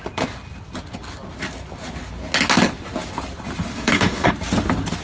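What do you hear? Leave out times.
Items being unpacked by hand from a cardboard box.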